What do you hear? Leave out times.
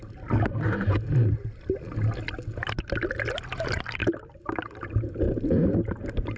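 Seawater gurgling and sloshing right at a camera's microphone in rough waves, with frequent splashes and bubbling.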